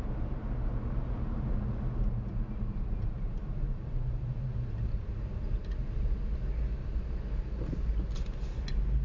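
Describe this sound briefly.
Steady low rumble of a car's engine and tyres heard from inside the cabin while driving. Oncoming cars swish past.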